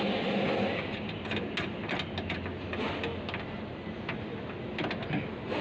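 Scattered light clicks and taps from a hand working among the latch, rods and lock inside a Suzuki Carry's door cavity, over steady background noise.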